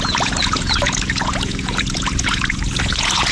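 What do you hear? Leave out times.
Many catfish thrashing in shallow muddy water, making a dense crackle of splashes and trickling water over a low steady hum.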